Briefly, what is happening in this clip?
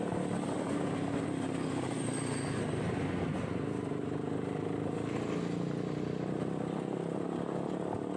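Motorcycle engine running steadily while riding, its pitch drifting gently up and down with speed, over steady wind and road noise.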